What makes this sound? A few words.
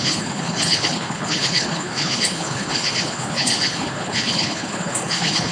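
insects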